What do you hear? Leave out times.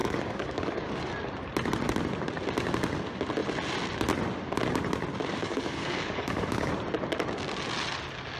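Fireworks display: a rapid, continuous string of bangs and crackling from aerial shells bursting.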